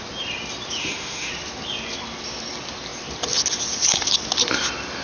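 Cardboard 2x2 coin holder rustling and clicking against fingers as it is turned over: a short flurry of handling noise from about three and a half seconds in, with one sharp click just after four seconds. Faint bird chirps repeat in the background.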